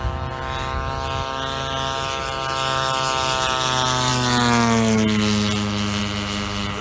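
Propeller-driven radio-controlled scale warbird model aircraft making a low flyby. Its engine and propeller drone grows louder and then drops in pitch as it passes, about four and a half seconds in.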